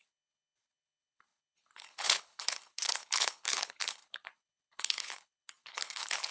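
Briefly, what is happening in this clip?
Plastic snack bag crinkling and crackling in bouts as a hand rummages inside it, with silent pauses between.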